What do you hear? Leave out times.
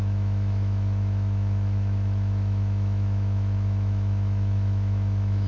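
Steady low electrical hum with fainter overtones above it, unchanging throughout: mains hum picked up by the recording's microphone chain.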